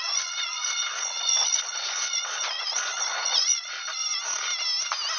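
A thin, high-pitched motor buzz, faint, its pitch wavering up and down throughout.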